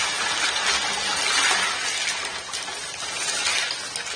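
Clear ice-cube-like filler pieces poured from a plastic bag into a metal tub reservoir, rattling and clinking as they pile up over the pump and into the water. The pouring is loudest about one and a half seconds in, with a sharp clink near the end.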